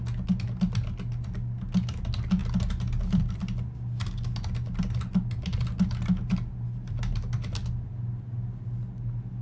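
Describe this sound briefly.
Typing on a computer keyboard: bursts of quick key clicks broken by short pauses, over a steady low hum.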